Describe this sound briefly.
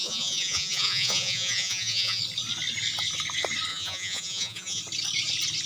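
Steady background chirring of insects in the woods, with a few faint short clicks and smacks of people eating with their hands.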